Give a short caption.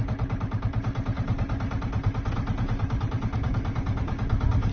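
Outrigger fishing boat's engine running with a steady, rapid pulsing beat.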